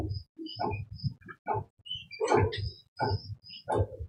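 A man's voice speaking quietly in short, broken phrases.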